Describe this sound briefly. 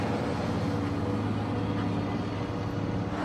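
Fendt 939 tractor engine running steadily under heavy load while pulling a deep plough through heavy clay.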